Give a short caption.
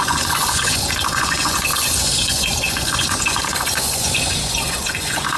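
A thin stream of hot water pours from a coffee robot's nozzle onto wet grounds in a pour-over dripper during the brew phases, a steady trickle with no pump tone.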